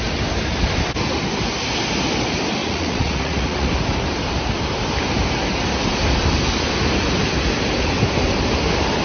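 Atlantic Ocean surf washing onto a beach as a steady noise, with wind blowing on the microphone.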